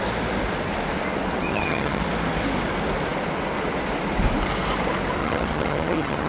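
Steady outdoor background hiss beside a lake, with a soft knock about halfway through and a few faint chirps.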